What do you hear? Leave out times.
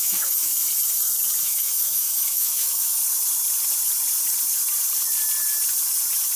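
Kitchen tap running steadily into a stainless-steel sink, the stream splashing onto the sink floor around the drain.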